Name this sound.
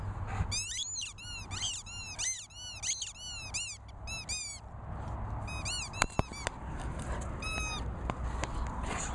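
squeaky toy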